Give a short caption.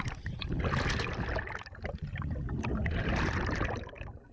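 Scuba breathing heard through an underwater camera.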